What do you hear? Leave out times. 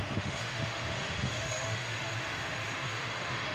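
ATR 72 turboprop engine running steadily on the ground: an even whine over a dense rush of noise.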